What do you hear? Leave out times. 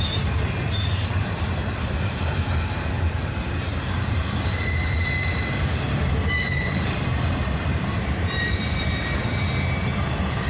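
Double-stack intermodal well cars of a freight train rolling past: a steady low rumble of steel wheels on the rails, with high wheel squeals coming and going.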